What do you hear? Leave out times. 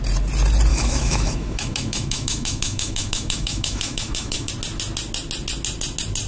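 Garlic powder being sifted through a fine stainless-steel mesh strainer with a metal spoon.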